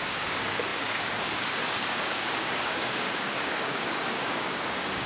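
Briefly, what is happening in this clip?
Flash-flood water from a thunderstorm rushing across a street, a steady, loud rush of water.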